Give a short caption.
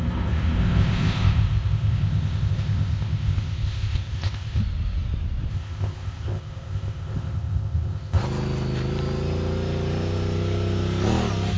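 Honda Talon 1000R side-by-side's parallel-twin engine running through an Evolution Powersports slip-on exhaust on a short rip: revs rise and fall as it drives past.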